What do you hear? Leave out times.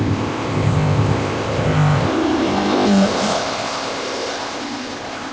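Mercedes OM605 five-cylinder turbodiesel in a Land Rover Series I making a full-load dyno pull.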